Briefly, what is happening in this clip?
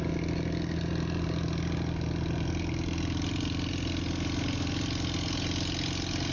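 2003 Yamaha XT225's air-cooled single-cylinder four-stroke engine running steadily while the motorcycle is ridden.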